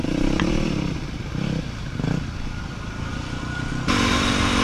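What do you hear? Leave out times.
Yamaha WR250F dirt bike's single-cylinder four-stroke engine revving up and down with the throttle, its pitch rising and falling in short bursts.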